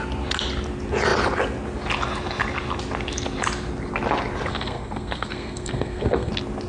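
Close-up eating sounds of boiled crawfish: chewing and lip-smacking, with small irregular clicks and cracks from the shells being peeled.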